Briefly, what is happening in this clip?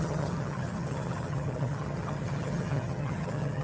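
Steady low rumble of a passing harbour ferry's engines heard across the water.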